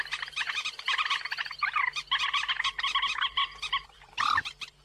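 Recorded calls of the cuốc biển, a rail-type waterbird, used as a trapping lure: fast chattering runs of short repeated notes. About four seconds in the notes stop briefly, then one lower call sounds, and a faint steady hum lies underneath.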